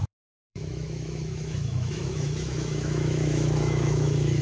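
A motor vehicle engine running steadily, its hum swelling slightly in the middle. The sound drops out completely for about half a second near the start.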